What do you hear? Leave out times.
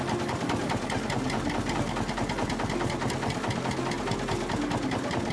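Ursus tractor, a Lanz Bulldog copy, running its single-cylinder hot-bulb two-stroke engine at a steady low speed: a rapid, even knocking beat.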